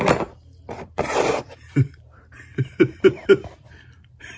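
A man's short breathy exhalations, then a few brief muttered syllables, about four, spread over the last three seconds.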